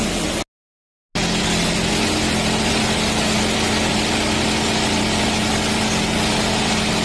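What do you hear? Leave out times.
Engine-driven hydraulic power of a drilling rig running steadily while the hydraulic magnetic rod-carrier arm moves drill rods, a constant engine hum.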